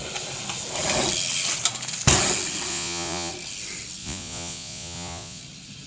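BMX bike riding on packed dirt: tyres rolling with a ratcheting freewheel tick, and a sharp knock about two seconds in, the loudest sound.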